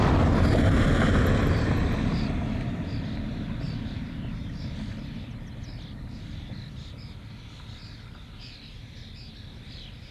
Griūtys, Lithuania, a meadow soundscape
birds feasting on freshly cut meadow grass, cars passing by on gravel road
Utenos apskritis, Lietuva